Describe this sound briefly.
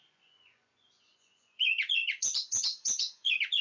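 Orange-headed thrush singing.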